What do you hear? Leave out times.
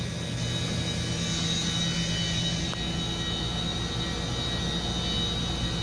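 Mazak VCN 530C CNC vertical machining center's spindle running steadily at 10,000 RPM with no cut: a steady high whine over a low hum.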